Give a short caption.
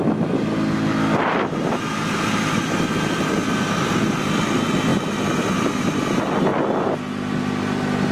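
Motorbike engine running steadily as it climbs a mountain road, with wind rushing over the microphone.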